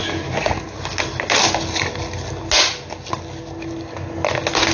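Plastic wrap crinkling and a packaged tray of raw pork chops being handled on a countertop, with scattered sharp clicks and taps, the loudest close to three seconds in.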